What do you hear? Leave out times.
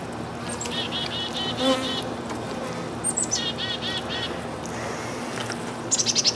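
Honeybees buzzing steadily around an open top-bar hive.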